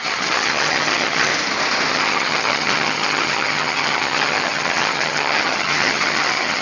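Steady rain falling. The sound cuts out briefly just after the start, then goes on unchanged.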